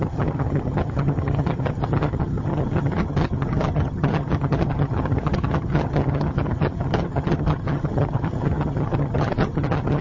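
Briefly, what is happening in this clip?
Wind buffeting the microphone on a moving motorcycle, with the Moto Guzzi Bellagio's V-twin engine running steadily underneath at cruising speed.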